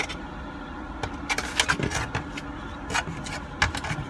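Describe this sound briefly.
Eating noises close to the microphone.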